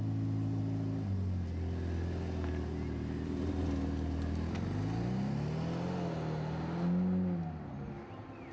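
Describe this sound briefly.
Ferrari F8's twin-turbo V8 running at low speed, with its note rising and falling as it is revved several times.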